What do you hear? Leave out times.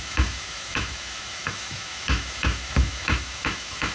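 Kitchen knife slicing button mushrooms on a wooden butcher-block chopping board.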